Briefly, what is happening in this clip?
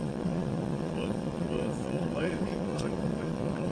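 Steady road and engine noise of a vehicle driving at highway speed, heard from inside the cab, with faint voice-like sounds over it.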